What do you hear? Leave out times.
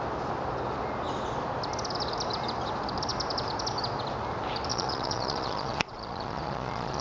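Chimney swifts chittering: runs of rapid, high-pitched twittering calls over a steady background noise.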